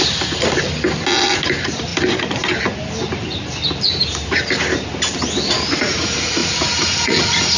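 A small hand scraper picking and scraping at the top of a wooden speaker cabinet: a string of short scratchy strokes and clicks, with one longer scrape about one and a half seconds in.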